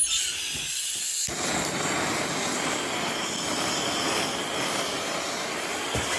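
A steady rushing noise, like a jet engine, that cuts in suddenly about one and a half seconds in and holds without a break, with a single low knock near the end.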